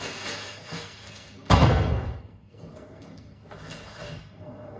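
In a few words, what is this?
gas igniter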